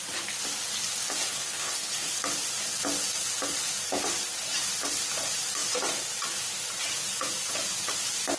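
Chopped shallots and dried red chillies frying in coconut oil in a nonstick kadai, with a quiet sizzle under the irregular scrapes and knocks of a spatula stirring them. The loudest knock comes near the end, and then the stirring stops.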